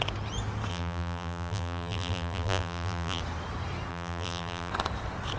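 Pages of a large book being turned by hand: short scattered rustles and clicks, one sharper about two and a half seconds in, over a steady low hum.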